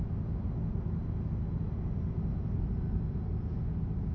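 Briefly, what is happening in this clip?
MAN NL 263 low-floor city bus's six-cylinder diesel engine running steadily, heard from aboard the moving bus. The drone holds fairly even throughout, with a few brief clicks or rattles.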